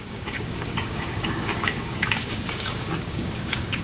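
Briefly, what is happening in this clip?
A person eating a small piece of fried chicken: chewing with wet mouth clicks and lip smacks.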